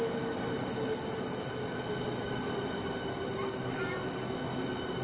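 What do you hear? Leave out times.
Class 395 'Javelin' electric multiple unit slowing to a stop alongside a platform: a rumble of wheels on rail under an electric whine that falls slowly in pitch as it brakes.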